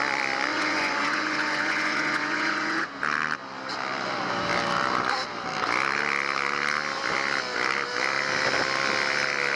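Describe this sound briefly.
Racing quad's engine at hard throttle, heard from a camera mounted on the machine, its pitch dropping and climbing again several times as the throttle is closed for the turns and reopened down the straights.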